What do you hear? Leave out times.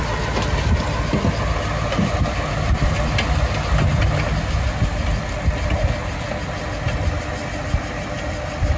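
Heavy diesel earthmoving machinery running with a steady low rumble and scattered knocks.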